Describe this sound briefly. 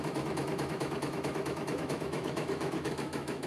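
CNY portable computerised embroidery machine stitching a design in rapid, steady needle strokes while the embroidery arm moves the hoop. It is a test run after repair, with the machine running on without the thread breaking or the machine stopping.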